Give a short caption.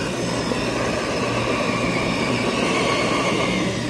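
Traxxas TRX-4 Sport RC crawler's electric motor and drivetrain whining as it drives and crawls over concrete, rising and falling with the throttle.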